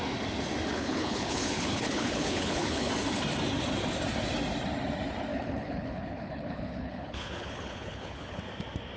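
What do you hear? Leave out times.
Union Pacific freight train led by an EMD SD70AH-T4 diesel locomotive.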